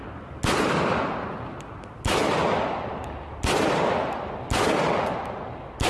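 Mauser C96 pistol fired six times in slow single shots, roughly one every second or so, each a sharp crack followed by an echo that dies away over about a second.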